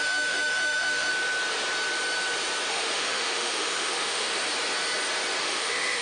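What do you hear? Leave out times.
Home-built gas turbine engine running steadily: a loud jet roar with a high, steady turbine whine.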